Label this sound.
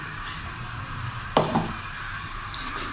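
pot and spoon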